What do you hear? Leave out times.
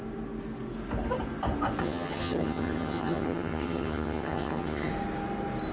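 Colour office photocopier running an enlarged copy job.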